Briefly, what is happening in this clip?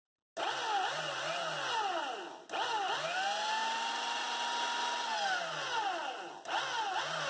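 1965-built belt sander with a 100 V brushed motor, switched on and off repeatedly, its whine rising and falling as it spins up and coasts down, with several short cutouts.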